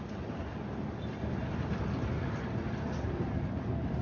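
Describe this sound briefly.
Vintage 1935 Carminati & Toselli tram running along its rails, heard from inside the car.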